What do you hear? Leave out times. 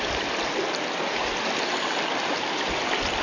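River rapids: fast water rushing steadily over stones.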